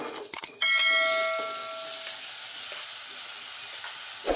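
Cut long beans tipped into hot oil in a clay pot, setting off a steady sizzle. About a second in comes a single ringing clang that fades over a second or so, as something strikes the pot, and there is a knock near the end.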